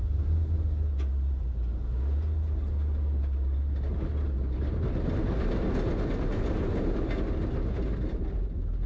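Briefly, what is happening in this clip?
1968 Jeep Gladiator pickup's engine running as the truck is driven, its note rising and falling with the throttle.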